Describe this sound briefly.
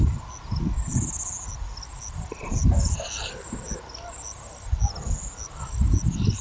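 Crickets chirping faintly and steadily in a field, a high repeating trill. Low rumbles on the microphone come and go.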